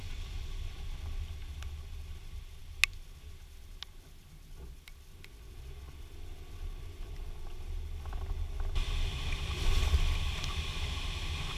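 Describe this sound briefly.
Wind rushing over the microphone and low road rumble from a moving vehicle, with a few scattered ticks.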